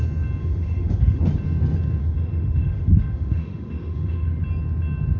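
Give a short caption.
Amtrak Superliner bilevel passenger train rolling past, its wheels rumbling on the rails and fading as the last car goes by and the train pulls away.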